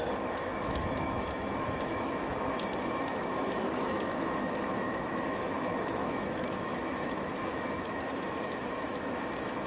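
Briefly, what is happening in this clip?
Electric bike riding uphill: a steady rumble of wind and tyres on the road.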